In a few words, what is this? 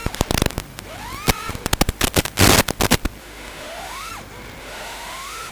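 motor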